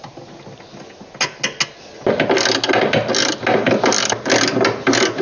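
Socket ratchet clicking rapidly as a nut is run down a threaded stud, tightening the battery tie-down clamp onto the battery. The clicking starts about one and a half seconds in, after a few light clicks.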